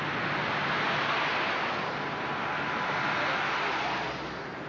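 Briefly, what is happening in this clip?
Road and wind noise of a car driving on a highway, heard from inside the car.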